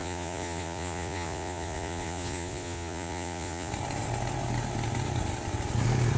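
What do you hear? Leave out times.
Chainsaw engine running through a cut in a tree limb.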